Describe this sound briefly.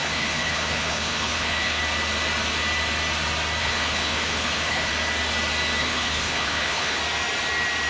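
SnapFresh 20V cordless battery leaf blower running at full speed: a steady rush of air with a high, even electric-motor whine. It is aimed at leaves on grass, which it barely moves, for lack of blowing power.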